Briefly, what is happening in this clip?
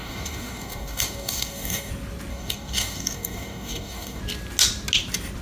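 Carving knife cutting shavings from a wooden block by hand: faint, scattered slicing and scraping strokes.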